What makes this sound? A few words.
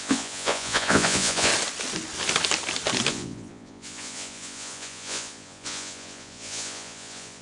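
rustling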